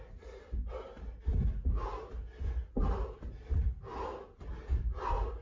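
Jump lunges on a carpeted floor: dull thuds of feet landing, one every second or less, each with a hard, heavy exhaled breath from the exerciser.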